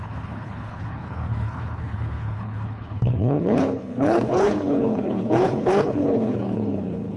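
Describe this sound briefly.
BMW E39 540i's 4.4-litre V8 through a straight-piped exhaust, idling steadily.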